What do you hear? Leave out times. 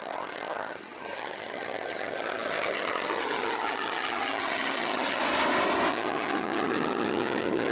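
Hawker Hunter's Rolls-Royce Avon turbojet during a low pass.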